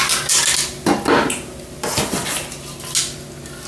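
Metal Ironlak spray paint cans clinking and knocking against each other as they are handled and set down. A quick cluster of clatters comes in the first second and a half, the sharpest about a second in, then a few lighter knocks.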